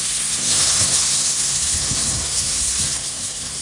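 Chicken breasts sizzling on hot, oiled grill grates: a steady hiss that swells slightly about half a second in.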